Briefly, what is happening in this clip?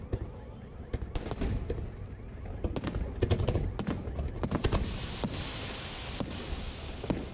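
Aerial fireworks display: shells bursting one after another in a constant run of bangs and booms over a low rumble. Several times, crackling, fizzing showers join in over the bangs.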